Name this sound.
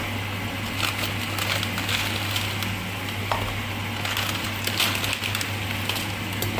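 boiling broth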